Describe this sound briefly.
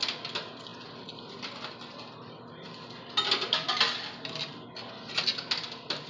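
Quarters clinking in a coin pusher machine.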